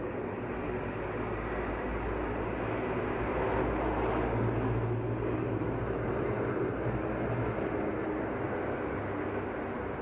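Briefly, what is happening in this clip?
Steady wind rush on the action camera's microphone and tyre rumble from a bicycle riding on an asphalt bike path, loud throughout.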